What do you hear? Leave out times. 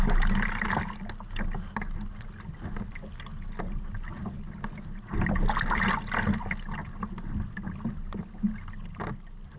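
Sea kayak paddle strokes splashing through choppy water, with a steady low rumble of wind on the deck-mounted microphone.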